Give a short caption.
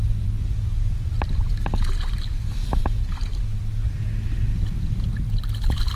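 Water lapping against an inflatable boat's hull over a low steady hum.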